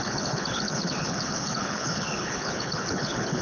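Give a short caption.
Woodland ambience.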